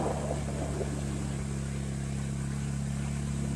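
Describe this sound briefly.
Polaris utility side-by-side's engine running at a steady low speed, a constant drone.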